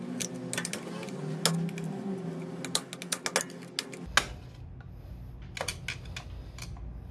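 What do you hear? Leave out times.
Metal hand tools clicking, tapping and scraping against the aluminium transmission gear case of a Daelim Forte 125 scooter as a screwdriver and a long bar are worked at it. The sounds are scattered sharp clicks, with a dense burst of rattling and scraping just past the two-thirds mark, the loudest part.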